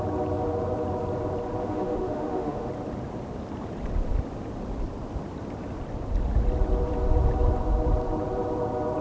Otsego County Park, County Park Road, Gaylord, MN, USA - Elk River Train
recorded using a Zoom H1
16 February 2013